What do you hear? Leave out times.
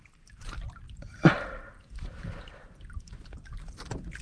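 Water sloshing and dripping against the side of a small boat as a caught fish is held at the surface, with scattered small splashes and knocks.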